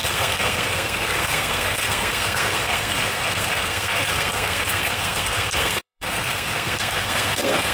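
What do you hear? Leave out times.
Steady crackling sizzle of food cooking in a hot pan.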